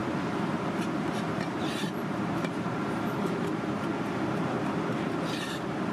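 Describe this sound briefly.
Steady, loud rushing background noise with a faint steady whine, and a few soft knocks of a cleaver slicing cooked conch meat on a bamboo cutting board.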